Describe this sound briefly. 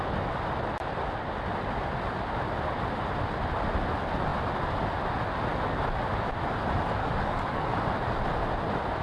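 Daihatsu Feroza 4x4 driving along a gravel road: a steady rumble of engine, tyres on gravel and air rushing past the vehicle, with no letting up or sudden events.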